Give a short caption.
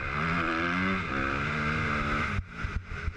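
Motocross bike engine revving hard and rising and falling in pitch as the rider accelerates, shifts and shuts the throttle around the track, with many brief sudden drops. It is heard from a helmet-mounted camera, with a steady rush of wind noise over the engine.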